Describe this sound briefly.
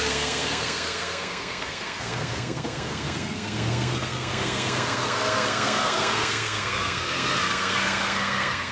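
1981 DeLorean DMC-12's 2.8-litre fuel-injected V6 running through its dual exhaust, revving up and down. The sound changes abruptly between several takes.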